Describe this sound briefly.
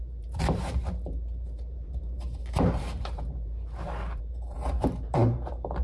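Kitchen knife chopping carrot and potato on a plastic cutting board.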